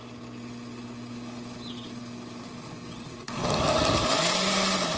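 Electric blender with a glass jar running, liquefying rehydrated guajillo and puya chiles with water, garlic and onion into a red mole sauce. A steady motor hum at first, then about three and a half seconds in it turns suddenly much louder as the blades churn the liquid.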